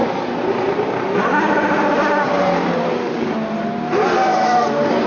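Several 2019 Formula 1 cars' turbocharged 1.6-litre V6 hybrid engines revving hard and accelerating away on practice starts, one after another. Their overlapping notes climb in pitch as each car pulls away, with a fresh rising note about three and a half seconds in.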